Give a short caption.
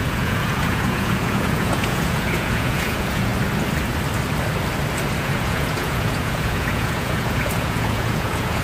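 Steady rain falling on wet pavement and shrubs, with a constant low rumble underneath.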